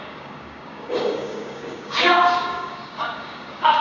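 A man's voice in a few short utterances with pauses between.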